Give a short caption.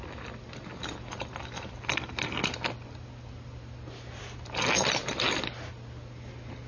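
Irregular clicks and clatter of small hard objects.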